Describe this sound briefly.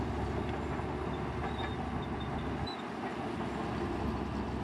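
Shantui DH17C2 bulldozer running under load while pushing sand: a steady engine rumble mixed with track and machinery noise.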